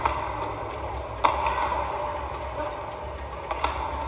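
Badminton rackets striking the shuttlecock in a rally: a few sharp smacks a second or two apart, the loudest about a second in, over steady arena background noise.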